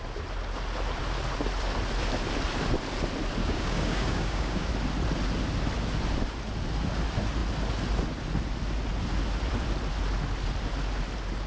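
Water surging and splashing as a Mitsubishi SUV's wheels push through a shallow river ford, a steady rushing spray that builds over the first couple of seconds.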